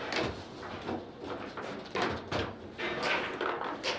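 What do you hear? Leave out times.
Table football (foosball) play: a run of irregular sharp knocks and clacks as the ball is struck by the plastic figures and the metal rods slide and knock against the table, with several louder hits.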